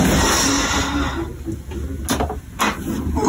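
A short rush of noise that fades, then two sharp clicks about half a second apart, as a newly assembled desktop PC is switched on at its power button and starts up.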